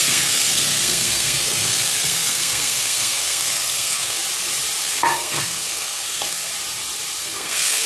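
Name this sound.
frying oil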